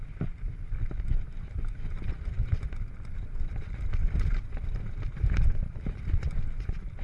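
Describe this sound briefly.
Mountain bike rolling fast down a dirt singletrack: a steady rumble of tyres on the trail and wind on the microphone, with frequent clicks and rattles from the bike over rough ground.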